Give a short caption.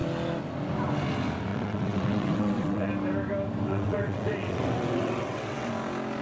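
Several enduro stock cars' engines running and revving together as they race around a paved oval, loud throughout, with the pitch of the engines rising and falling as cars accelerate and pass.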